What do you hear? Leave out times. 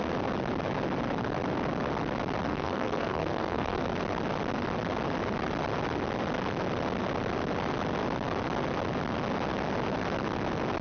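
Steady, heavy wind noise buffeting the handlebar-mounted camera's microphone at road speed, with the Suzuki GSX750F Katana's inline-four engine running faintly underneath.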